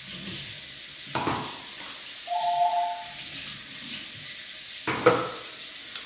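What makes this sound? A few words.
water tap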